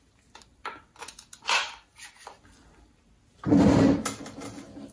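Socket wrench being worked onto the oil drain plug under a VW Beetle engine: a few light metal clicks, a sharp clink about one and a half seconds in, then a louder, fuller clunk near four seconds that fades over about a second.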